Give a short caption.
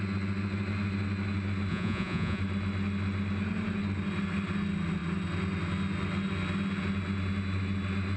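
Multirotor drone's electric motors and propellers humming steadily, with slight shifts in pitch as it flies.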